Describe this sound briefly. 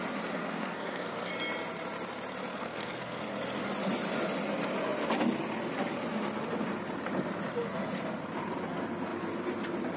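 Diesel engines of farm tractors and a backhoe loader running steadily.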